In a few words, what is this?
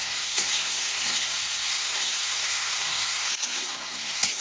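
frying food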